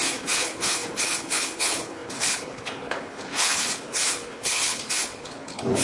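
Aerosol spray paint can hissing in short, rapid bursts, about three a second with one longer spray near the middle, as it puts a coat of paint on a steel bicycle frame.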